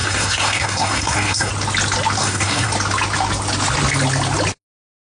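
Aquarium water trickling and bubbling over a steady low hum from the tank equipment. It cuts off suddenly near the end.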